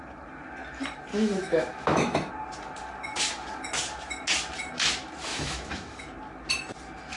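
Kitchen clatter: a string of clinks and knocks of dishes and cutlery being handled, with short rustling noises in between, loudest about one and a half seconds in.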